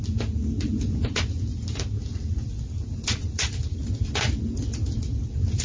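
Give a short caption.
Campfire crackling.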